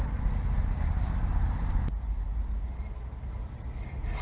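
Steady low rumble with a hum in it, like a distant engine, easing off somewhat about two seconds in. Near the end, strokes of a bow saw cutting through a log begin.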